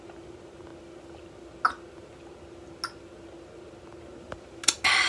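A person drinking from a plastic bottle: faint swallowing gulps, twice, then a loud breathy exhale near the end, the satisfied 'ahh' after a long drink. A faint steady hum runs underneath.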